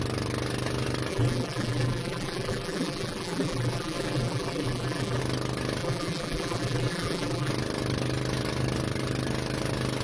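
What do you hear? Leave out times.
Tow boat's engine running steadily at speed, a constant low hum under the rush of water and wind.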